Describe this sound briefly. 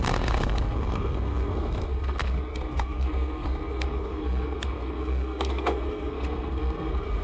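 Ride noise from a bicycle in city traffic: a steady low rumble of wind on the bike-mounted microphone over the hum of nearby car engines and tyres, with a few sharp clicks or rattles from the bike.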